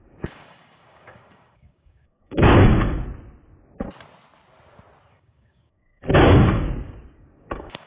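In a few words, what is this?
rifle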